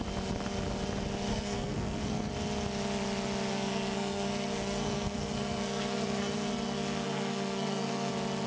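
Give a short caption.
DJI quadcopter's motors and propellers whining steadily as picked up by its onboard camera.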